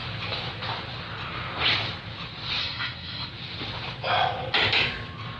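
A few knocks and thumps of someone moving about and handling things in a small room: one about two seconds in, and a quick cluster near the end, the loudest of them a sharp knock. A faint steady hum comes in right after them.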